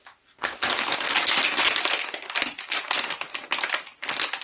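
Plastic bag of zip ties crinkling and crackling as a hand rummages through it to pick out small ties. The sound stops for about half a second early on, then resumes and carries on.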